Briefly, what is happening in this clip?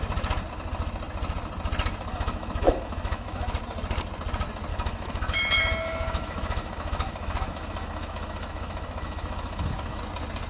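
Swaraj 744 FE tractor's three-cylinder diesel engine running steadily with a low, even beat.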